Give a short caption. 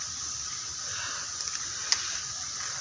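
Fingers digging and scraping in soil and dry leaf litter around a wild mushroom: soft rustles and two small sharp clicks, over a steady high hiss.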